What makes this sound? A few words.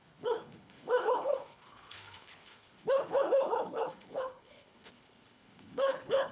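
dog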